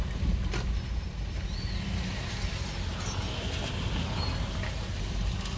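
Low, steady rumble of a car driving slowly over a rough dirt road, heard from inside the cabin: engine and tyre noise.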